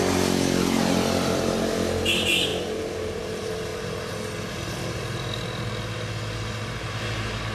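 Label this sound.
motorcycle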